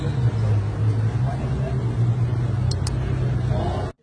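A car engine idling steadily among people talking, with two short ticks about three seconds in.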